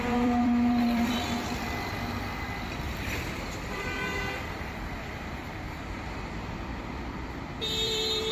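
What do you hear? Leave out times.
City street traffic with car horns blowing.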